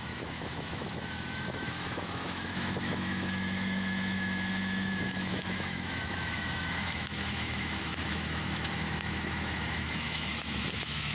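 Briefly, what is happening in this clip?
Auto-rickshaw engine running while the three-wheeler drives along a dirt track, heard from inside the cabin. Its pitch steps up and down as the speed changes.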